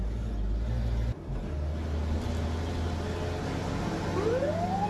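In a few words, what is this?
fire truck siren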